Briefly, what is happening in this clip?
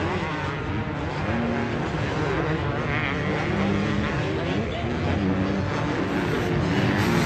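Motocross bikes racing past on a dirt track, their engines revving up and down through the gears.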